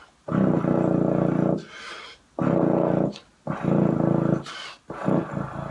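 Chinese-made BBb/FF contrabass trombone played with its stock mouthpiece: four very low sustained notes at the bottom of its range, with short breaths between them.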